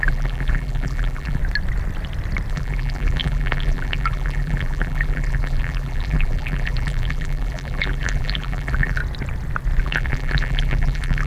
Voverynė, Lithuania, inside the streamlet
Underwater microphone in the streamlet